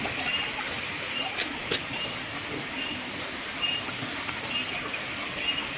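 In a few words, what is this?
chirping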